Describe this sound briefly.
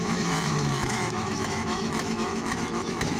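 Car engine revving up and down again and again, its pitch rising and falling in repeated swells, with short sharp clicks now and then.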